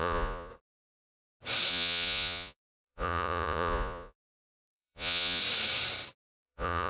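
Recorded breaths through the mouth, each about a second long with silence between them, alternating exhale and inhale: the breathing rhythm for a crunch, out while curling up and in while lowering.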